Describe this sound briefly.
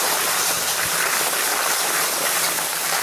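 Skis hissing steadily as they slide over groomed snow while being towed up a T-bar lift.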